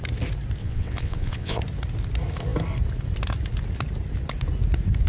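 Large knife slicing a green bell pepper on a wooden slab: a series of irregular clicks as the blade cuts through and knocks on the wood.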